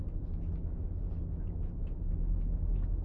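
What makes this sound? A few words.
rumble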